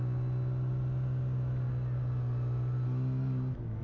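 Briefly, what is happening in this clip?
Arctic Cat four-wheeler engine running at a steady pitch while riding.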